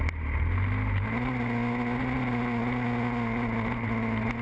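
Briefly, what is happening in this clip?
Pitster Pro 140cc pit bike's single-cylinder four-stroke engine running under throttle, heard close up from the bike.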